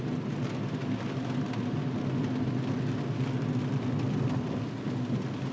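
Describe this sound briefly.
Car driving in the rain on a wet road: a steady low road-and-engine rumble under an even hiss of rain and tyre spray.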